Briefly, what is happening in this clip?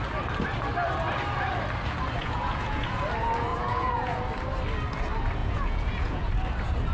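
Overlapping distant voices of softball players and spectators calling out, with no clear words.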